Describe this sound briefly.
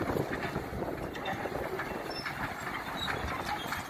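Komatsu PC340NLC-7K excavator's six-cylinder diesel engine running as the boom and arm are worked, with scattered clanks and knocks from the machine.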